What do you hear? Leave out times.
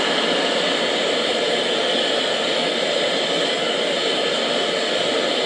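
Steam hissing steadily from an LNER V2 class steam locomotive, a loud continuous rush that stays even throughout.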